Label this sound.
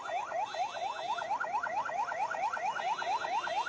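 police siren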